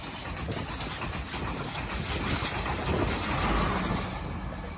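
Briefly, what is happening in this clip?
Sri Lankan diesel multiple-unit trains.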